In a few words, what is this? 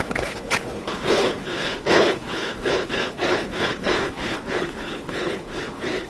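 breathing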